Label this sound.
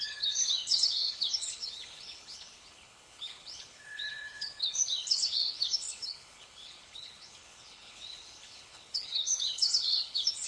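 bird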